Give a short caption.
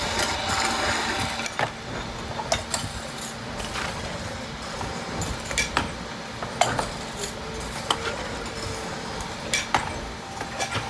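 Roller seaming machine spinning an oil filter can, running with a steady hum, with scattered metal clinks and knocks.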